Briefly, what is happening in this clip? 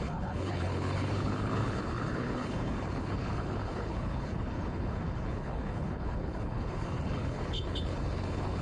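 Motorcycle on the move: a steady rush of wind noise on the microphone with the engine's low drone underneath.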